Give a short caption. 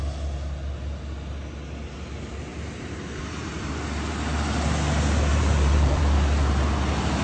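A line of buses driving past one after another, engine hum and tyre noise swelling and fading as each one goes by.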